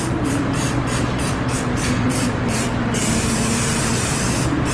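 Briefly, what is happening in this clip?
Aerosol spray can being sprayed at a car's underbody: a quick run of short hisses.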